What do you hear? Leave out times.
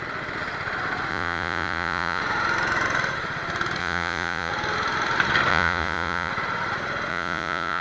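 Rental go-kart engine running right under the onboard camera, its pitch rising and falling with the throttle through the corners.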